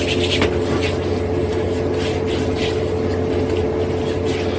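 Soft swishing of hands rubbing lotion together and then over the face, a few faint strokes, over a steady low hum in the room.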